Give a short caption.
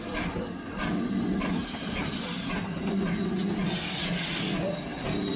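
GWR Modified Hall steam locomotive No. 6989 Wightwick Hall running slowly past at close range.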